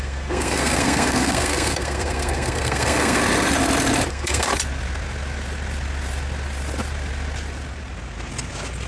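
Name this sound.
sewing machine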